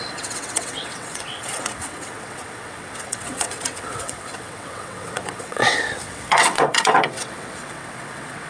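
Light metallic clicks and taps of a thin metal tool working at the float pin of a small-engine carburetor, with a quick cluster of sharp clicks about six and a half seconds in. Birds chirp faintly now and then.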